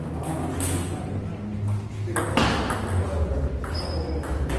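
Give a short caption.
Table-tennis rally.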